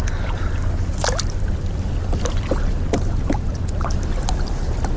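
Water dripping and trickling with small splashes and knocks as an empty crab trap is handled at the side of a kayak, one sharper splash about a second in. A steady low rumble of wind on the microphone lies underneath.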